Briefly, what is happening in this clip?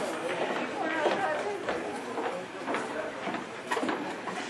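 Audience chatter in a hall between songs, with a few scattered claps as the applause dies away.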